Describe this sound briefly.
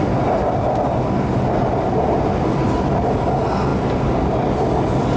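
Shanghai Metro Line 9 train running on elevated track, heard from inside the car: a steady, even noise of wheels on rails, with a thin steady tone on top.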